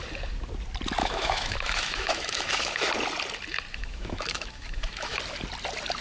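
Mesh keepnet being hauled up out of the water alongside an inflatable boat: water splashing and sloshing off the net, with scattered short clicks and rustles as it is handled.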